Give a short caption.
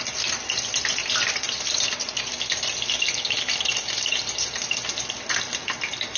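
Battered onion rings deep-frying in a pot of hot oil.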